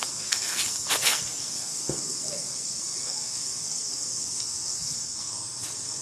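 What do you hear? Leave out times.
Steady high-pitched drone of insects in the trees.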